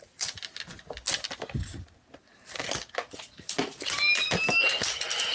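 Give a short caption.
Handling noise close to a phone's microphone: scattered clicks, knocks and rustling.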